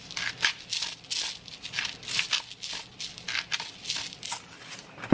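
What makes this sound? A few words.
pepper mill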